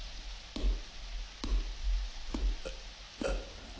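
Slow, evenly paced footsteps on a hard floor, about one step a second, each a short sharp click over a soft low thud.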